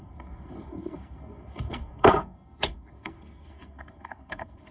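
Several sharp knocks and clunks from anchor gear being handled at a sailboat's bow, the two loudest about two and two and a half seconds in, over a low steady rumble.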